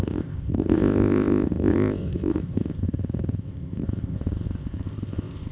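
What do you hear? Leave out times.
Dirt bike engine running on a rough forest trail, its pitch rising and falling as the throttle is worked up and down.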